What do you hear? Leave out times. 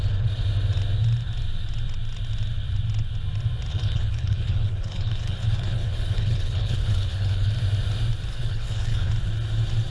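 A car driving steadily on asphalt: a continuous low engine drone with tyre and road noise, its pitch drifting gently up and down.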